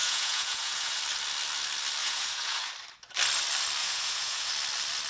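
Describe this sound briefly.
Cordless electric ratchet spinning the steel M10 main bearing cap bolts down into an engine block, one bolt after another.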